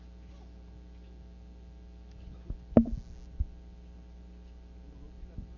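Steady electrical hum with its overtones from the open sound system, with a few knocks and bumps from a handheld microphone being handled, the loudest about three seconds in.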